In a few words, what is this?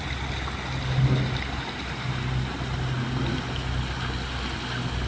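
waterfall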